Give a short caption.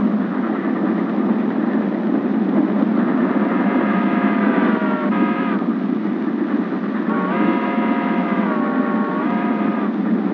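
Steady rumble of a moving passenger train.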